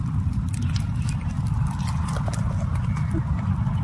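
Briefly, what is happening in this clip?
Scattered sharp clicks and taps over a steady low rumble.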